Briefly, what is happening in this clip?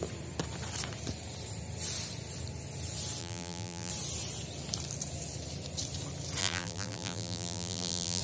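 Grass and reeds rustling.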